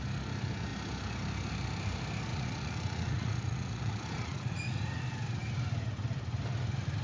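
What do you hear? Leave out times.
Small motorcycle engine of a Philippine tricycle (motorcycle with passenger sidecar) running under way, heard from on board.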